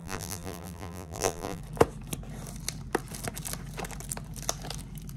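Wrapping on a box of baseball cards crinkling and tearing as it is opened by hand: a string of crackles and small snaps, with a sharper snap a little past one and a half seconds in.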